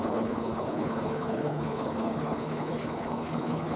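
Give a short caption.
CrossCountry Class 170 Turbostar diesel multiple unit.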